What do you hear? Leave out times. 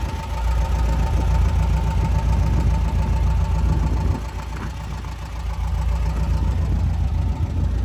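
Air-cooled Volkswagen Transporter flat-four engine idling steadily, with a steady whine over the low drone. It grows louder and softer a few times.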